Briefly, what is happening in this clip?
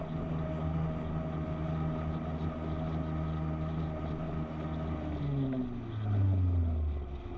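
Motorcycle engine running steadily at cruising speed, with wind rushing past.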